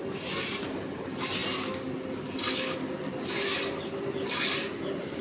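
A cow being milked by hand: jets of milk squirting into the pail in a regular rhythm of short hissing strokes, a little more than one a second.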